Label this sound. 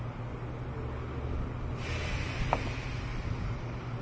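ratchet wrench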